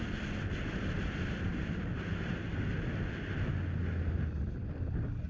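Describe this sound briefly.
A snowmobile running at speed across open snow, its engine drone mixed with heavy wind rush on the microphone.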